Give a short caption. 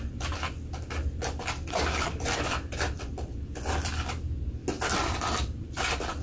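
A spoon stirring a gritty mix of sand, glue and liquid starch in a plastic bowl: a run of irregular scraping, grinding strokes with a nice gritty sound.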